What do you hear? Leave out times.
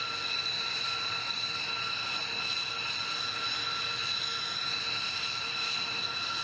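Northrop Grumman B-2 Spirit bombers taxiing, their four General Electric F118 turbofans each giving a steady high whine over a rumble.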